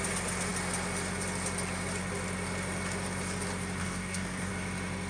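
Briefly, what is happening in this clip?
Tractor engine running steadily.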